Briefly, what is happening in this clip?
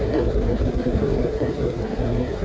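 Steady low rumble of a car driving slowly, its engine and tyre noise heard from inside the cabin.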